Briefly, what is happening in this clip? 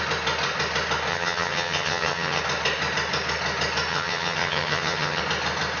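Honda Shadow Spirit 1100's V-twin engine running at a steady idle, with an even, fast-pulsing exhaust note.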